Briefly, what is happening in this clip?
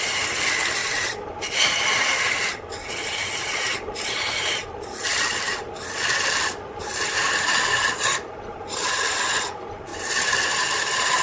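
Hand-held turning tool cutting a spinning wooden blank on a lathe.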